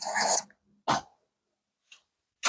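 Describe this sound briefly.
Short knocks and clatters of tools and metal being handled on a workbench: about six separate hits.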